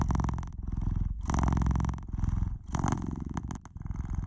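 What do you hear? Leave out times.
A domestic cat purring steadily.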